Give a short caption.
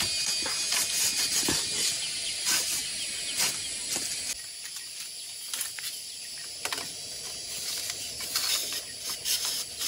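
Scattered light knocks and clicks of split bamboo slats being handled and set into a bamboo fence, over a faint steady chirring of insects.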